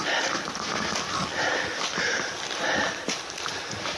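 A person breathing hard, a loud breath roughly every second, while walking on a steep forest slope. Footsteps crunch on dry leaf litter and loose stones and snap small twigs in quick, sharp clicks between the breaths.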